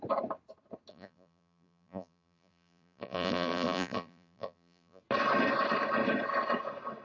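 Small metal pinion gear being fitted onto a steel shaft of an antique Babcock tester: a few light clicks, a short scraping rush about three seconds in, then a longer rushing sound that fades near the end.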